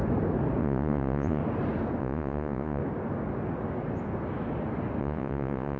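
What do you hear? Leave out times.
Ocean surf: a steady rumbling wash of waves with no single break standing out.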